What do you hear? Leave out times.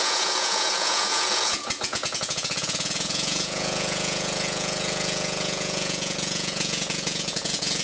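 Nigata NGT5 diesel generator's engine cranked by its electric starter.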